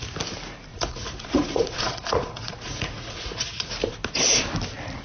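Scattered clicks, knocks and rustling of objects being handled close to the microphone, with one louder swish or rustle about four and a half seconds in.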